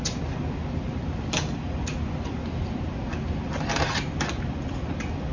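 Cooked Jonah crab shells clicking and cracking as the meat is picked out by hand. There are a few scattered sharp clicks and a busier crackling cluster about four seconds in.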